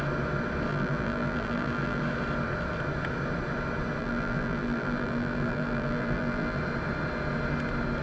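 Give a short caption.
Cabin noise in a Bombardier CRJ700 in flight on approach: a steady rush of airflow and the hum of its General Electric CF34 turbofans.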